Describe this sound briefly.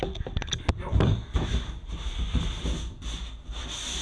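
A scouring pad with gritty borax powder being scrubbed hard across the ribbed plastic floor and wall of a large tank, in irregular rough strokes with knocks and thumps.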